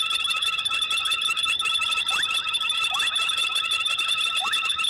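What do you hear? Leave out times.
Dense night chorus of frogs: a steady, high, ringing trill.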